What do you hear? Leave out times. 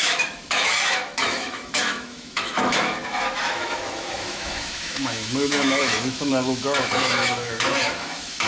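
Metal spatulas scraping and clacking on the steel of a Blackstone flat-top griddle as small potatoes are tossed, over a steady sizzle of them frying in butter.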